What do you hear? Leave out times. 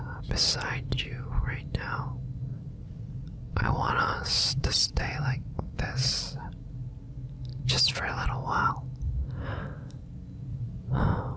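A man whispering close to the microphone in breathy, unvoiced phrases, with sharp short clicks between them.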